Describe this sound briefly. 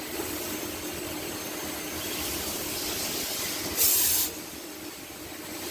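CNC lathe chamfering the edges of a helical groove on a large metal part.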